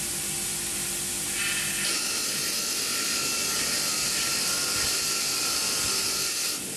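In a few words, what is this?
bench grinder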